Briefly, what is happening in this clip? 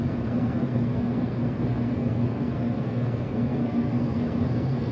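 Nishi-Kyushu Shinkansen Kamome bullet train pulling out of the station.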